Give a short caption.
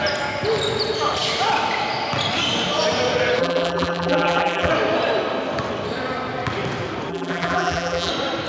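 Basketball bouncing on a hardwood gym floor during play, with players' voices calling out over it, echoing in a large hall.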